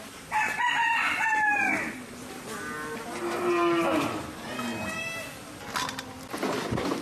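A rooster crows, one falling call of about a second and a half, followed by a second, lower and longer call from another farm animal. A sharp knock comes near the end.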